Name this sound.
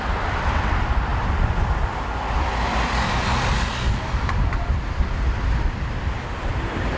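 jet airliner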